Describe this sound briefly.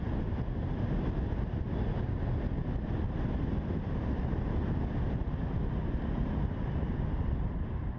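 Subaru BRZ tS flat-four engine and road noise while driving.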